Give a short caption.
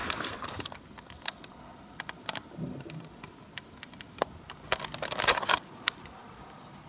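HO-gauge model train, an EF81 electric locomotive and a SuHaFu 42 coach, rolling past on sectional track.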